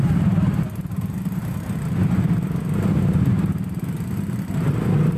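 Motorcycle and scooter engines idling, a steady low hum.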